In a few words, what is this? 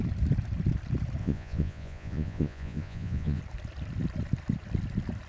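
wind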